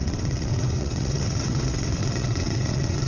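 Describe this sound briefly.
ATV engine running steadily while riding along a dirt trail.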